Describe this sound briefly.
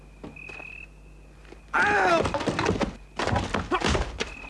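A scuffle between two men.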